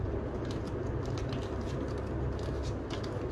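Light clicks and scratches of small hardware being handled, the sheath clip's screws and washers, over a steady low hum of room noise.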